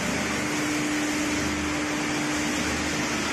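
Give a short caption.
SPC flooring crushing and milling machinery running: crusher, mill, conveyors and electric motors making a loud, even roar.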